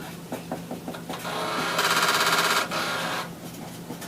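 Commodore floppy disk drive trying to initialize a disk: the drive runs up and the head rattles in a rapid, even burst of about fifteen knocks a second, lasting under a second, then stops. The rattle belongs to a drive that keeps failing to read the disk and is retrying the initialize.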